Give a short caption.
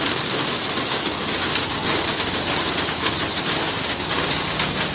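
Heavy rain falling on a large sheet-metal roof: a steady, even hiss with no breaks.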